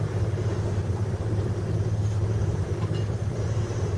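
A steady low engine drone with an even hiss over it, holding level throughout.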